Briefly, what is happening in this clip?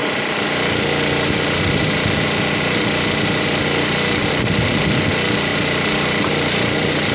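A small engine running steadily, with a constant high whine over it. A few brief louder bumps break through.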